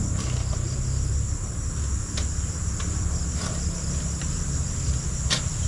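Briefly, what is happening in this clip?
Steady high-pitched chorus of insects, with about five sharp knocks at irregular intervals from digging in the soil.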